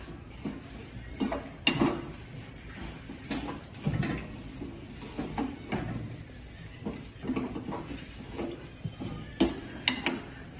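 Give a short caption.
A toddler's hand slapping and tapping the lid of a large aluminium cooking pot.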